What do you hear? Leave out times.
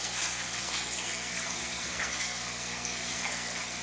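Aquarium water circulation: an air-stone bubble wall and pump running, giving steady splashing and bubbling water over a low electrical hum.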